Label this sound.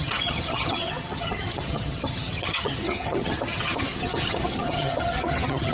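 chicken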